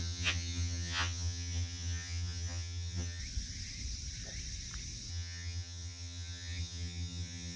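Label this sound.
footsteps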